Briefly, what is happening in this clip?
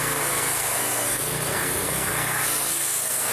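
Gas pressure washer running steadily: the Briggs & Stratton engine of a Troy-Bilt unit hums under the hiss of the high-pressure water jet. The hiss rises and falls as the spray plays over a mower's deck and engine.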